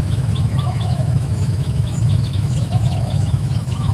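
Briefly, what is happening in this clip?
Wild birds trilling and chirping.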